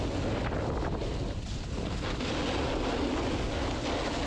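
Wind rushing over the microphone of a camera moving down a groomed ski run at speed, over the steady hiss and scrape of a snowboard sliding across packed snow.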